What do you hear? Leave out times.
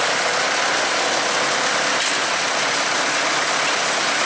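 Nuffield tractor engine running steadily at low speed.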